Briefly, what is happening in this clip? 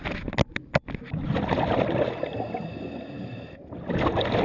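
A diver breathing underwater.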